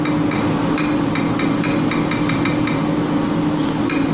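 Light, irregular clicks of typing on the Asus PadFone Mini's touchscreen keyboard, a few taps a second with a short pause near the end.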